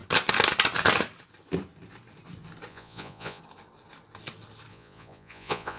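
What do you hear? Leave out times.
A deck of oracle cards being hand-shuffled: scattered soft clicks and slaps of cards.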